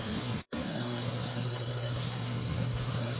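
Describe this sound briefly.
Drone guitar.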